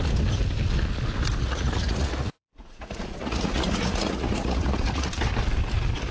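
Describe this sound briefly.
Mountain bike riding down a rough dirt trail, heard on an action camera: heavy wind buffeting on the microphone with frequent knocks and rattles from the bike over roots and rocks.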